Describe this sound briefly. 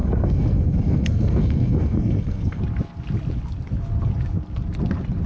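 Strong wind buffeting the microphone on an open boat.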